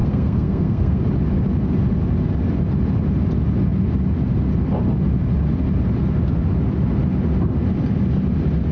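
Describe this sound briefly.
Airbus A350-900 cabin noise just after takeoff: the Rolls-Royce Trent XWB engines at climb power and the rush of air, heard from inside the passenger cabin as a steady, low, unchanging roar.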